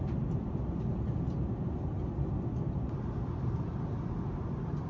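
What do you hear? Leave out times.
Steady cabin noise of an Airbus A330-900neo in flight: an even, low rumble of airflow and engines.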